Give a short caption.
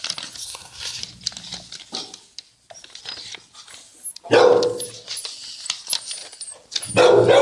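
Shelter dogs barking in kennels.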